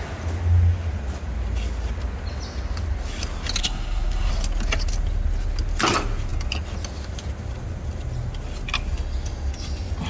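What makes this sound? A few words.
power tool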